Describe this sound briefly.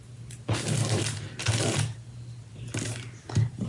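Clear plastic bag crinkling and rustling as jewelry is slipped into it and the bag is handled, in irregular short rustles.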